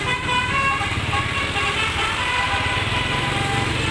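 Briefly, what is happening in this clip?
A bus's multi-tone telolet horn playing a quick tune of stepped notes, over an engine rumble and street traffic.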